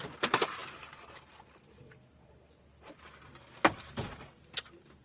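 Cardboard and paper takeout boxes being handled and set down, with rustles and sharp taps and a dull thump about four seconds in.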